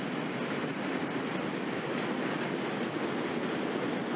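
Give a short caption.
A freight train of empty double-deck car-transporter wagons rolling past, making a steady rolling and rattling noise of wheels on the rails that does not let up.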